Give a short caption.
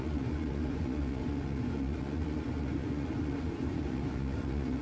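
Steady low rumble of a laboratory fume hood's ventilation running.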